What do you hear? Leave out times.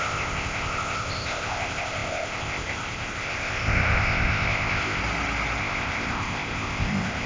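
Heavy diesel engine of a wheel loader running under load as it tows a bus by cable.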